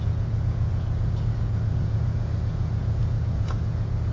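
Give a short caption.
Steady low mechanical hum of a refrigerated shipping container's refrigeration unit running.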